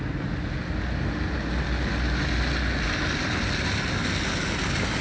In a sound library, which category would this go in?
Sound effects > Vehicles